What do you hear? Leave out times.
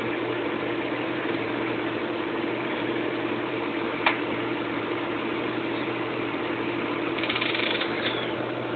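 A steady low machine hum.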